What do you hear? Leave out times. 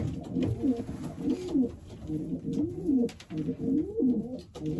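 Racing pigeons cooing.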